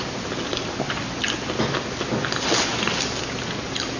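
A person chewing a mouthful of shrimp, faint and wet, with a few small crunches.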